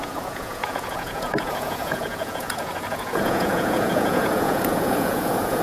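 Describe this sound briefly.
Underwater ambience picked up by the camera: faint scattered clicks and crackle.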